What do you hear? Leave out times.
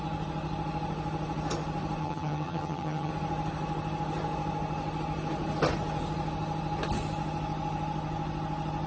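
Multi-head piston liquid filling machine running through a fill cycle: a steady, loud hum with a few sharp clicks.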